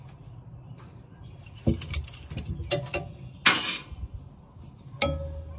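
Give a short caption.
Metal clicks and clinks of hand work fitting fuel hoses and clamps onto a new inline fuel lift pump: a few separate knocks.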